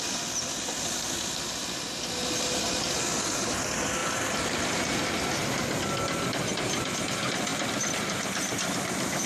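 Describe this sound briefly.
Caterpillar D5K bulldozer's diesel engine running under load.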